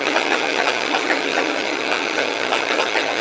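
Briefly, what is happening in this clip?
Electric-hauled passenger train rolling past, its coach wheels clattering steadily over the rail joints.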